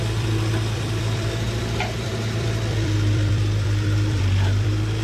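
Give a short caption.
Case 770 backhoe loader's diesel engine running steadily close by, its pitch sagging briefly several times as the hydraulics work the digging arm.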